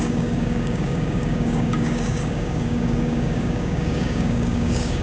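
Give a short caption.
Cheese omelette sizzling steadily in a frying pan, over a constant low hum, with a few faint ticks.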